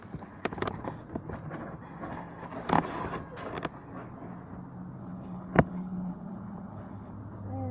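Scattered sharp clicks and knocks, the loudest a single sharp pop about five and a half seconds in, over a low steady hum that starts about four and a half seconds in.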